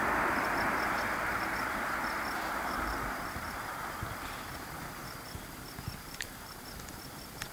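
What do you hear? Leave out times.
Cricket chirping steadily, a high, rapid run of short repeated pulses.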